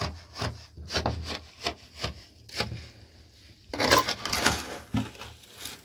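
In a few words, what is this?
mixing tool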